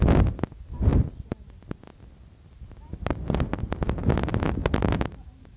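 Handling noise: two short rustles near the start, then a quick run of clicks and knocks in the second half.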